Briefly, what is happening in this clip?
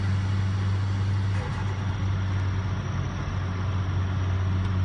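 2003.5 Mazdaspeed Protege's turbocharged 2.0-litre four-cylinder, heard from inside the cabin.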